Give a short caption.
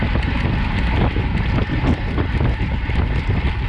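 Steady, heavy wind noise buffeting the microphone of a camera on a road bike riding at about 37 mph, over the rumble of its tyres on asphalt.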